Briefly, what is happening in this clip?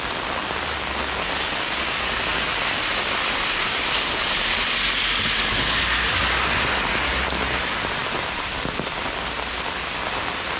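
Steady rain falling, with scattered sharp drop ticks.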